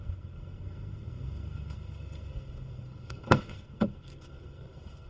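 Door of a 2014 Ford Mustang coupe being opened: a sharp latch click and then a second clunk about half a second later, over a steady low rumble.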